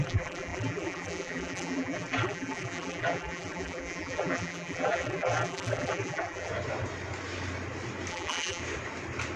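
Metal palette knife clicking and scraping against a metal cake turntable and the cream bowl while cream frosting is spread on a cake: scattered light taps, a few louder ones about eight seconds in, over a steady low hum.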